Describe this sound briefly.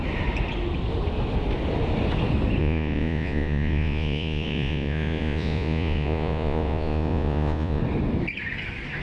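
Go-kart running at racing speed around an indoor track, its motor note rising and falling through the corners.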